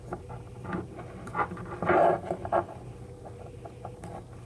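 Small plastic clicks and rustles of hands fitting parts and attire onto a plastic wrestling action figure, with a louder burst about two seconds in.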